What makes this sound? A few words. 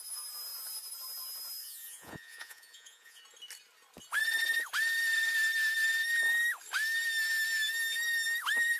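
palm sander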